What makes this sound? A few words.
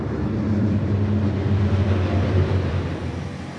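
car engine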